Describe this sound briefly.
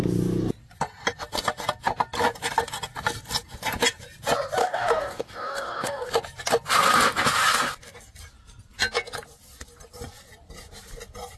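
Scattered clicks, taps and scrapes from hand tools handling metal generator parts.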